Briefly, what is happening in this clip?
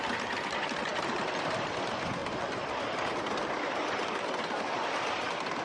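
A 1/5-scale ride-on miniature train sounds one short two-tone toot.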